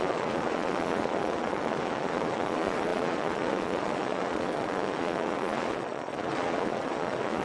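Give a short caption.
Steady rush of airflow over an RC plane in flight, mixed with the steady run of its electric motors and propellers.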